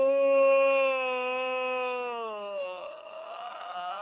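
A person yawning aloud: one long voiced yawn that holds nearly the same pitch for about two and a half seconds, sagging slightly, then breaks off into a breathy exhale.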